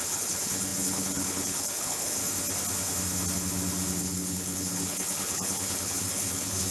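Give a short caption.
Stainless-steel ultrasonic cleaning tank running in flow-through mode, its water circulated by a pump: a steady mechanical hum with a high hiss over it.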